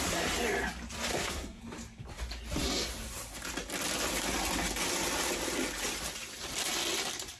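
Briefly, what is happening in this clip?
Plastic packaging rustling and crinkling in irregular bursts as items are handled and dug out of a shipping box, with a few light knocks.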